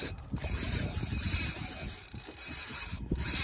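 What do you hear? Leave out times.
Spinning reel's drag clicking fast and continuously, with a few brief breaks, as a hooked jack crevalle pulls line off on a long run.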